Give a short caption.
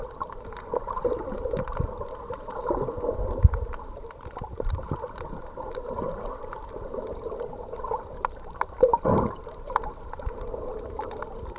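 Muffled underwater sound picked up by a submerged waterproof camera while snorkeling.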